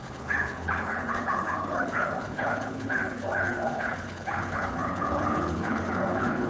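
A rapid string of animal calls, several a second, starting about half a second in and carrying on throughout.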